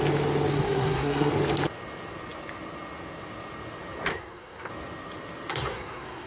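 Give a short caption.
Cooking water and bean sprouts in a stainless steel pot.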